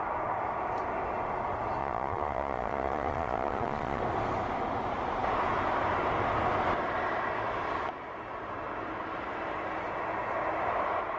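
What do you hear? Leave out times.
Jet engines of a taxiing Boeing 747-400 freighter, with four engines at low taxi thrust: a steady jet rush with a faint whine. The level steps up or down abruptly a few times.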